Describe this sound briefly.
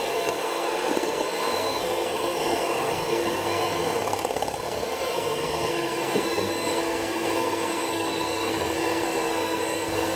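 Electric hand mixer running steadily at one speed, its beaters whisking eggs and sugar in a glass bowl until lightly fluffy.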